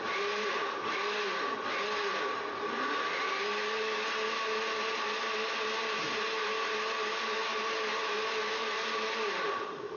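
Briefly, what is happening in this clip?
Krups countertop blender running at high speed with its jar full of liquid, a steady whirring motor note.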